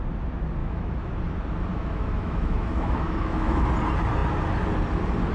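Road traffic rumble, with a vehicle drawing closer and getting louder from about halfway.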